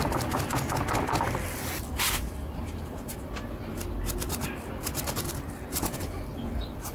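Rapid light tapping as a paint-loaded dabbing tool is pressed again and again onto the poster board to texture foliage. A short hiss comes about one and a half seconds in, followed by a few scattered soft taps.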